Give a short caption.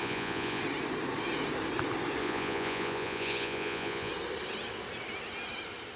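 Boeing 787-8 Dreamliner on final approach.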